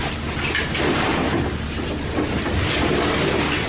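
Soft rustling and a few faint clicks over a steady low background hum, as a sleeping baby is laid down in a crib.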